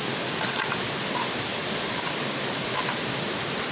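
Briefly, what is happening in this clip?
Knife chopping fresh parsley on a wooden cutting board.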